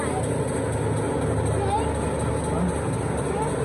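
Indistinct voices in the background, in short fragments, over a steady low hum that swells slightly in the middle.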